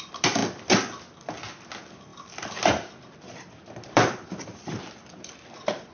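A large cardboard shipping box being cut open along its packing tape with a box cutter, then its flaps pulled apart: several short scraping and rustling strokes of cardboard and tape.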